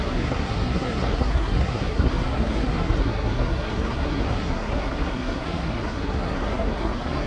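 Steady low rumble of a passing ro-ro passenger ferry, mixed with the wash of water from its wake and wind on the microphone.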